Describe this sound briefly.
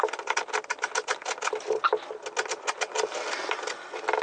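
Wood chisel scraping partly cured Bondo wood filler off painted door trim: faint, irregular scraping strokes and small clicks of crumbling filler.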